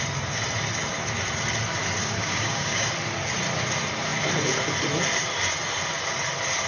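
Steady rushing rumble of a gas stove burner heating a stainless steel saucepan of water, with the faint hiss of the water starting to simmer towards the boil.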